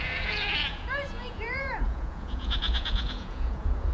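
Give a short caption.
Goats bleating several times.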